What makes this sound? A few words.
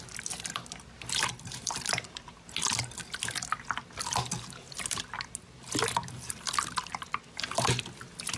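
slime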